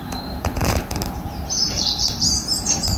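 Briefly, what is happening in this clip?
A songbird singing at night in short phrases of high, thin notes and trills, several phrases with pauses between them. A few brief knocks sound in between.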